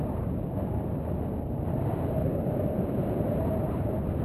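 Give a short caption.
Steady wind rushing over an action camera's microphone, a loud, even rumble with a faint wavering hum in it, as heard from a paraglider in flight.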